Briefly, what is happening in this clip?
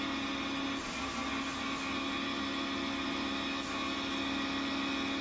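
Belt-driven flour mill running under load as it grinds dried turmeric fingers: a loud, steady mechanical drone with a constant hum and scattered clicks from the pieces in the grinding chamber.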